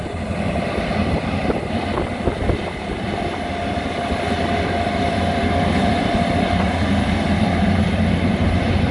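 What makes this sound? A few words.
excavator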